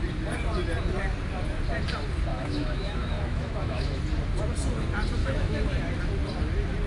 Wenchang Park, Taoyuan County - Hot noon
Chat with a group of elderly people under the big tree, Sony PCM D50 + Soundman OKM II
Taoyuan County, Taiwan